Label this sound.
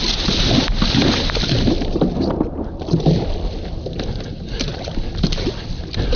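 water splashing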